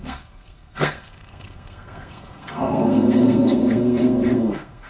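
Cairn terrier giving one low, steady growl of about two seconds, a territorial warning at an animal outside. A short sharp knock comes about a second before it.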